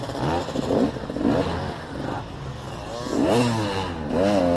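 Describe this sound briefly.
Dirt bike engine heard from on board as it is ridden hard.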